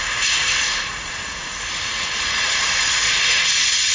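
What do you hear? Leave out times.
Oxy-fuel torch flame hissing steadily as it heats steel rebar toward cherry red.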